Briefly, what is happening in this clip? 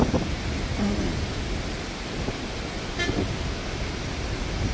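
Muddy floodwater rushing steadily over a submerged river crossing.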